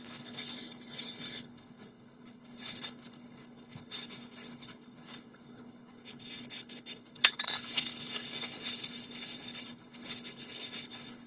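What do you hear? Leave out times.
Aerosol spray cleaner hissing through its straw in several bursts as a dirty engine part is cleaned, with a few sharp metallic clinks of the part and tools against the concrete.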